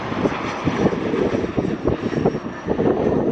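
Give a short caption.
Bombardier CRJ1000's two rear-mounted General Electric CF34 turbofans running as the jet passes low on final approach, gear down.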